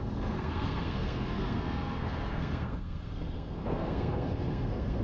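A moving vehicle's engine running steadily, with wind and road noise rushing over the microphone.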